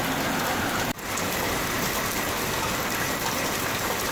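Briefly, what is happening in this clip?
Steady heavy rain falling, a dense hiss with many fine drop ticks.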